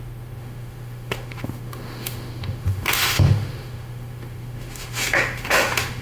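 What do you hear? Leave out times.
SIM tray of an iPhone 8 Plus being pushed out with a metal ejector pin and handled: several small sharp clicks and light knocks.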